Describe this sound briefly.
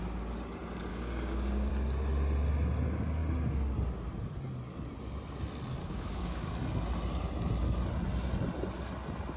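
Mack MR rear-loader garbage truck's diesel engine running as the truck pulls away and creeps along the street, with air-brake hisses and clanks in between.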